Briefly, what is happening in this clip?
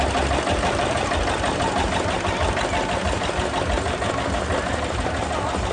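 Vintage tractor's engine chugging with a rapid, even firing beat as it drives past close by, fading slowly as it moves away.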